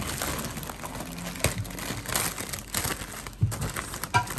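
Gift wrapping crinkling and rustling in irregular handfuls as a present is unwrapped by hand.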